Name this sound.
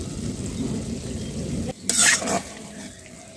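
cooking pan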